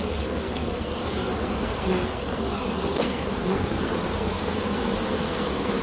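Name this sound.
honeybees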